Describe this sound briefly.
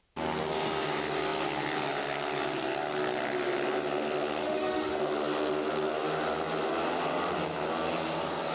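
Two 500cc single-cylinder speedway motorcycles racing, their engines running hard with a pitch that rises and falls as the riders throttle on and off through the bends.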